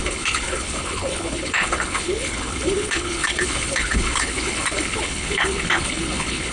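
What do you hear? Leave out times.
Sliced onion and bell pepper sizzling as they are sautéed in a metal pot.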